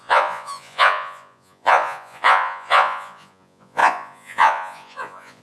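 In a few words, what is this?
dog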